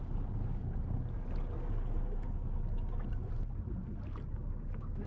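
Steady wind and water noise aboard a small fishing boat at sea, with the wind rumbling on the microphone and a few faint ticks.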